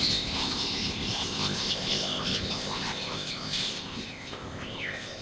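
Many small birds chirping on and off, with one quick downward-sliding call about five seconds in, over a steady low background noise.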